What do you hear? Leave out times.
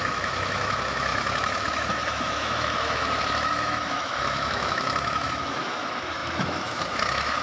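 Massey Ferguson 240 tractor's three-cylinder Perkins diesel engine running steadily while pulling a heavily loaded trolley, with a steady high whine running through it.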